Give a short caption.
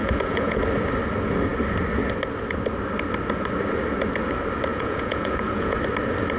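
Motor scooter engine running steadily under way, with wind noise and frequent small clicks.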